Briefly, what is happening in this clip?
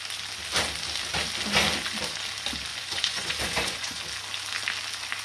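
Cod pieces sizzling as they fry in a pan, with a few louder scrapes of stirring.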